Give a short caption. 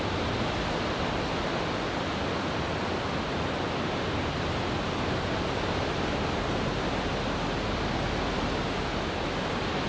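Ocean surf breaking and washing in: a steady, even wash of noise with no single wave standing out.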